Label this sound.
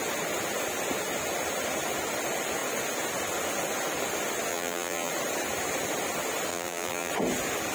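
rain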